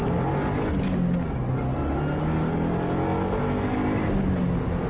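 2015 Subaru WRX's 2.0-litre turbocharged flat-four engine on a Stage 1 tune, pulling hard from first gear: the engine note climbs in pitch and drops back more than once as it runs up through the gears.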